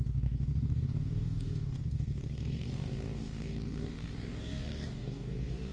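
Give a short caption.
Suzuki SV650 V-twin and Honda CBR125 single-cylinder motorcycles riding off through a hairpin.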